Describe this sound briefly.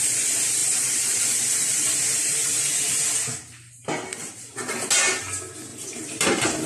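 Utensil knocking against a stainless steel cooking pot of mung bean soup over a steady hiss.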